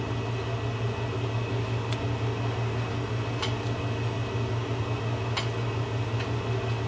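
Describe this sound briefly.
Steady low machine hum in a small room, with a handful of faint light clicks from small metal fishing-reel parts being handled and fitted.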